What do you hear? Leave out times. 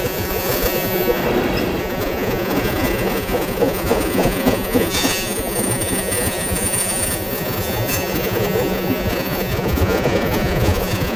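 Freight cars rolling past close by: a steady rumble of steel wheels on rail, with clicks as the wheels cross rail joints and a few brief high-pitched wheel squeals.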